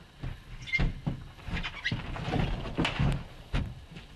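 A series of hollow knocks and thumps from a kayak hull as a man shifts his weight and climbs out of the cockpit, the loudest about three seconds in.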